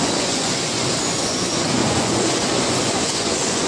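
Steady machine noise of an automatic carton case packer and its conveyors running on a packing line: an even hiss with no clear rhythm.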